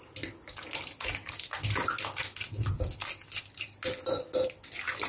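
Metal fork clicking and scraping against a glass mixing bowl while mashing white cheese into yogurt: a run of quiet, irregular taps, a few sharper clinks about four seconds in.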